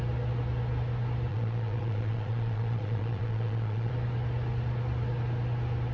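Steady low machine hum with a faint hiss over it, unchanging throughout, like a fan or appliance motor running.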